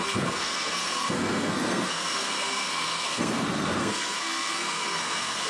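Jet engine of a jet-powered school bus dragster running on the start line: a steady turbine whine over a loud roar, swelling into deeper rumbling surges about every two seconds as the afterburner flares.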